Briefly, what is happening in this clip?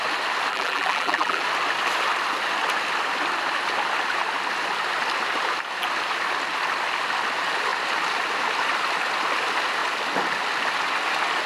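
Dense, steady splashing of crowded milkfish thrashing in a seine net in shallow pond water.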